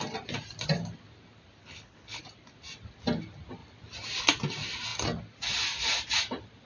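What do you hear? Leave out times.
Hands rubbing and smoothing a paper picture onto a painted metal can: faint, on-and-off rubbing and rustling of paper, with small taps and clicks in between.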